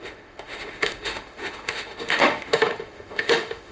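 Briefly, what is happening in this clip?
Cardboard packaging and a plastic battery pack handled by hands, as the pack and its cable are lifted out of a box insert.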